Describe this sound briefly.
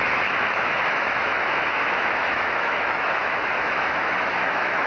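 Audience applauding.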